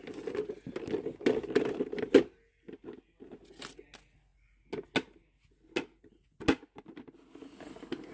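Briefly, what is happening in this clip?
Plastic clicks and knocks from a toy garbage truck being handled.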